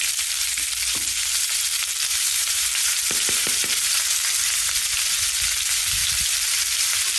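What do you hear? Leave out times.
Steady sizzling of an egg frying in a pan.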